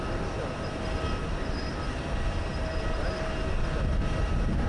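Boeing 767-300ER airliner's twin jet engines on final approach just before touchdown: a steady low rumble with a thin whine over it.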